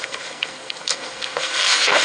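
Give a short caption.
Laptop parts being handled and fitted by hand: a few sharp plastic clicks and taps with soft rustling between, as ribbon cables and a small circuit board are seated into the laptop chassis.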